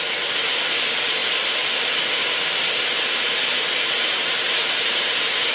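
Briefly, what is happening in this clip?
Steady, loud hiss of a vintage steam car's boiler being blown down through its open bottom valves. Superheated water at about 600 psi flashes into steam as it blasts out under the car, clearing mud and sediment from the boiler bottom.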